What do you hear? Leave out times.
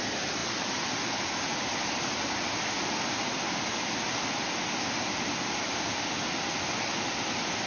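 Hillside stream in flash flood.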